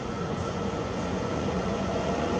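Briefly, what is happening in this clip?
Puyuma tilting electric multiple unit pulling away: its traction motors give a whine that rises in pitch as it gathers speed, over a growing rush of wheels on rail.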